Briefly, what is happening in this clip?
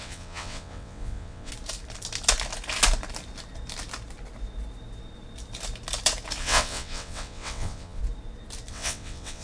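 Foil trading-card pack wrappers crinkling and tearing as they are ripped open by hand, in irregular bursts. Between the bursts the cards are flipped through.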